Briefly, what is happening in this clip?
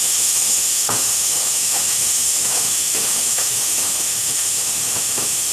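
Frozen shredded carrot sizzling in hot oil in a frying pan, a steady high hiss from the ice meeting the oil, with a few light clicks.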